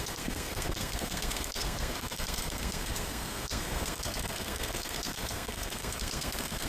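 Typing on a computer keyboard: irregular runs of light key clicks with short pauses between them.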